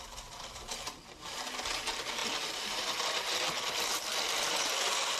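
Small brushless-motor RC tank with 3D-printed tracks running on snow: a fast, steady mechanical buzz that grows louder in the second half.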